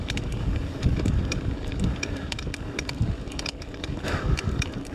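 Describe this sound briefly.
Mountain bike ridden fast over a rough dirt trail, heard from on the bike: tyres rumbling over dirt and stones while the bike rattles with many small knocks.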